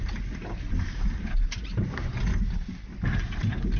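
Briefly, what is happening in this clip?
Wind rumbling on the microphone aboard a boat at sea.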